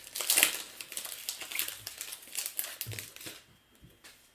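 Baseball card pack wrapper being torn open and crinkled by hand, a dense crackling that is loudest about half a second in and dies away after about three and a half seconds.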